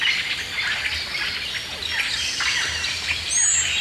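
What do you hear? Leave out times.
A chorus of songbirds chirping and singing continuously.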